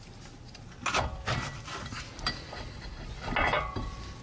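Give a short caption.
Scattered metal clinks and knocks as a VW Tiguan's front brake caliper and pads are worked off and handled.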